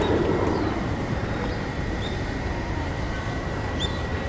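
Steady low outdoor rumble with a few faint, short, high chirps scattered through it.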